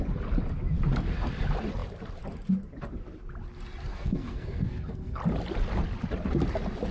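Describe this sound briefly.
Water lapping and slapping against a small boat's hull, with wind rumbling on the microphone and a few light knocks.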